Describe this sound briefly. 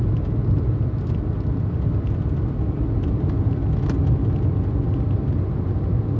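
Steady road and engine rumble heard from inside a car cruising at highway speed, with a few faint clicks.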